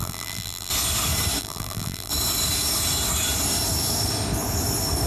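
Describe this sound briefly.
Indian Railways express train running through a station at speed: the wheels squeal on the rails in several steady high-pitched tones over a constant rumble and the knocks of wheels on rail joints.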